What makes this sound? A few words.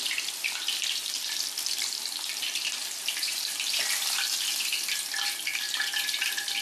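frying oil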